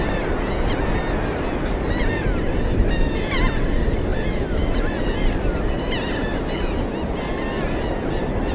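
A large flock of coastal birds calling over one another, many short rising-and-falling calls, over a steady rushing background.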